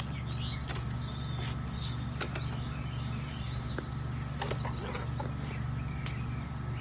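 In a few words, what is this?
birds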